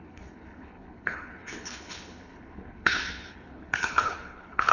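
Cooked crab-leg shell cracking and crunching between teeth: a sharp crack about a second in, a louder one about three seconds in, and a quick cluster of cracks near the end.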